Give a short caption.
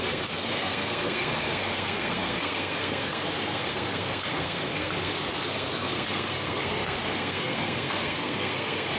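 Automatic bottle filling and capping machine running: a steady mechanical clatter with a hiss of compressed air.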